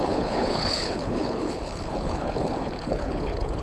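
Sea surf breaking and washing up the beach in a steady rush. A faint high-pitched whine swells briefly about a second in.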